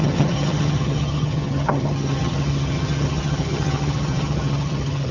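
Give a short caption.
Homemade bandsaw mill running steadily while ripping a teak board lengthwise.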